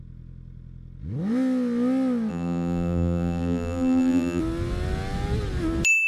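Honda CBR650R's inline-four engine idling, then launched hard about a second in, the revs climbing steeply with a dip at each of two gear changes during a full-throttle acceleration run. Near the end the engine sound drops out abruptly and a short, high, steady beep sounds.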